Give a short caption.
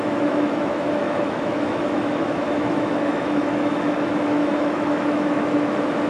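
Renfe class 253 electric locomotive hauling hopper wagons at walking pace.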